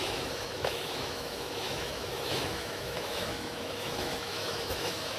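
Numatic Hetty cylinder vacuum cleaner running steadily as its floor nozzle is pushed back and forth over carpet.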